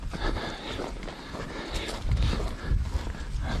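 Footsteps and low thumps of a man walking while dragging fence wire, heard through a body-worn camera, with a few heavier thumps from about two seconds in.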